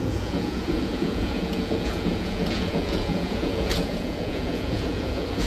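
Old museum train carriage running along the track: a loud, steady rumble and rattle with a few sharp clicks of the wheels over rail joints, heard at an open door between the coaches.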